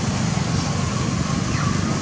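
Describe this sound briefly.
Steady low rumbling background noise.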